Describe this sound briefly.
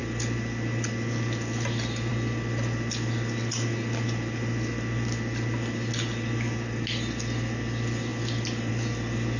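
Eating with the bare hand: chewing, smacking and soft squishing as rice and chicken are picked from a plate and fingers are licked, with scattered small clicks.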